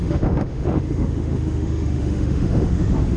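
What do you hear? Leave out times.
Motorcycle engine running on the move.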